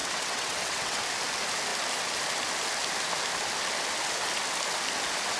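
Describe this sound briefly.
Torrential rain pouring down in a steady loud hiss.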